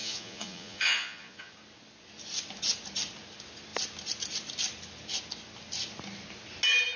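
Knife cutting green chillies held in the hand, the cut pieces dropping into a metal pan of mango chunks in water: a string of short irregular clicks and taps. Two louder clatters come about a second in and near the end.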